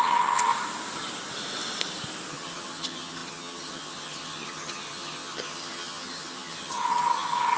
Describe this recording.
Vassar Farm, mild winter day after fresh snow, snowshoeing through woods: woodpecker, dripping snowmelt from trees, distant birds, cars